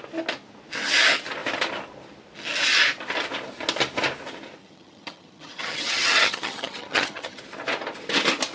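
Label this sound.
knife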